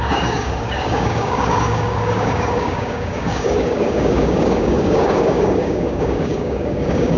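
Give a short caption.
Coal train's freight cars rolling across a steel girder railway bridge, heard from directly beneath it.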